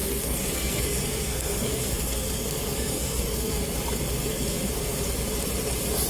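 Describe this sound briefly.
Pork belly sizzling steadily on a tabletop Korean barbecue grill, an even hiss over a steady low hum.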